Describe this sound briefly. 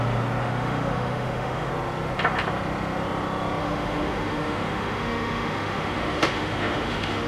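Home-made 3D-printed impeller fume extractor, driven by an RS-540 electric motor, running with a steady whine.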